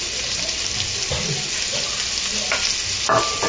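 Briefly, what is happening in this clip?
Chopped shallots frying in hot oil in a frying pan with tempered mustard seeds and chillies, a steady high sizzle.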